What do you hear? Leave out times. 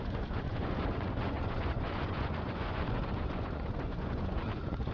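Heavy wind buffeting on a bike-mounted camera's microphone while riding a road bike at about 30 mph.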